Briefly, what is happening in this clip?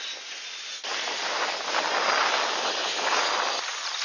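Jet aircraft noise heard as a broad hiss, in two loud stretches that start and stop abruptly.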